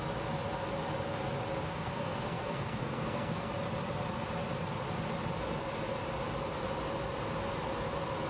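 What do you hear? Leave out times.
Steady roar and constant hum of a commercial kitchen's large gas-fired cooking kettle while sliced zucchini is stir-fried in it.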